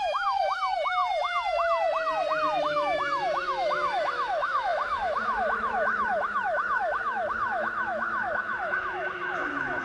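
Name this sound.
siren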